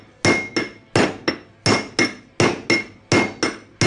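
Hammer blows on the head of a steel bolt, about three a second in a steady rhythm, each with a short metallic ring. The bolt and tube work as a makeshift press to drive a kingpin bushing through a Datsun truck's steering spindle.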